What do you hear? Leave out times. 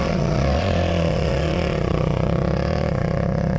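KTM enduro dirt bike engine running and revving on a steep forest slope, the revs rising and falling as it climbs.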